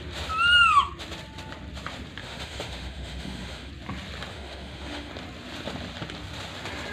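Plastic bags crinkling and rustling as a baby monkey rummages through them. About half a second in there is one loud, short call that rises and falls in pitch.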